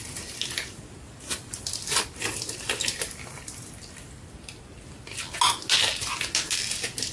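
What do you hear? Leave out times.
Thick slime studded with foam beads being squeezed, pressed and folded by hand, giving many short sticky clicks and pops, with longer runs of crackling as it is worked.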